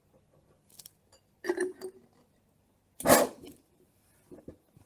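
Paint-thinner vapour igniting inside a glass jar pulse jet: a smaller puff a little under two seconds in, then a louder short whoosh about three seconds in as the jar fills with flame. A few light clicks and taps come before and after.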